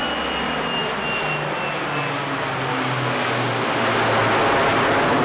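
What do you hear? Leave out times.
A formation flypast of an Avro Lancaster with its four Merlin piston engines, flanked by a Tornado GR4 and an F-35B jet. Over the engine drone, a high whine slowly falls in pitch.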